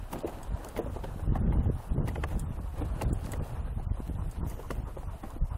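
Paws of two Australian Shepherds pattering in a quick, uneven rhythm on packed snow as they pull a sled, over a low steady rumble of the sled moving over the snow.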